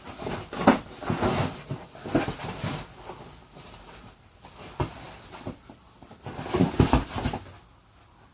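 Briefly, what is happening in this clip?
A dog and a rooster scuffling on a leather sofa.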